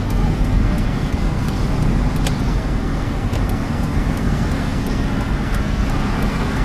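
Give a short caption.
Road noise inside a moving car.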